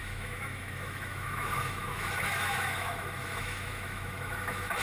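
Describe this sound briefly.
Ice hockey play close to the net.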